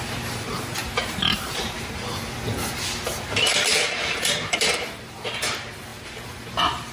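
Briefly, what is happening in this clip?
Hogs squealing and grunting in irregular clusters while being loaded onto a livestock truck, over a steady low hum.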